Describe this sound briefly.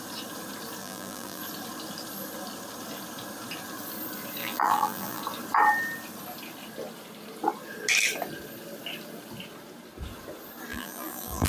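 Garlic frying in mustard oil in a stainless-steel pan: a steady sizzle.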